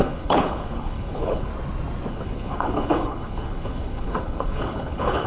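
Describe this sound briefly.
Hand tools and plastic cowl trim being handled.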